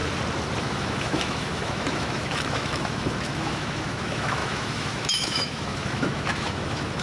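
A motor yacht's engines running with a steady low hum while the propeller wash churns the harbour water. A short sharp clink sounds a little past halfway.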